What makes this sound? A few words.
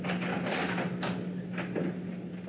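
clicks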